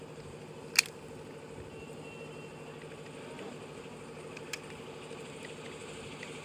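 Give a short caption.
A steady engine-like hum with a few sharp clicks.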